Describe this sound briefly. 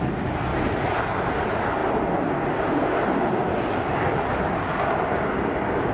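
Jet engine of an F-16 Fighting Falcon fighter running at display power, a loud continuous jet noise picked up by a camera's built-in microphone. A pitch within the noise falls slowly throughout as the jet climbs away.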